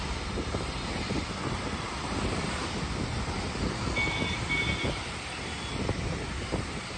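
Wind buffeting the microphone at an open bus window over the steady low rumble of the moving bus and the surrounding road traffic. Two short faint high beeps sound about three and a half seconds in.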